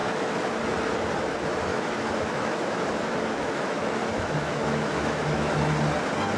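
Steady loud running noise of capelin-processing conveyor machinery, with a low hum joining about four seconds in.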